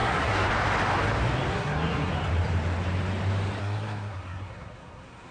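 A vehicle going by: a rush of noise swells about half a second in, then a low engine hum carries on and fades away.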